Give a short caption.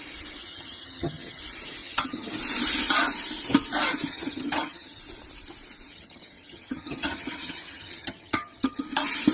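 A few light clicks of a knife as fresh coriander is cut over a metal plate.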